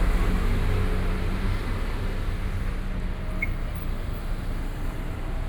Tianxiang Rd., Zhongshan Dist. - walking on the Road
Walking in the road, Through different Various shops, Binaural recordings, Zoom H4n+ Soundman OKM II